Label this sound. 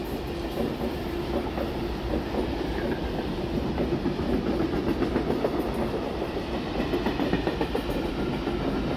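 freight train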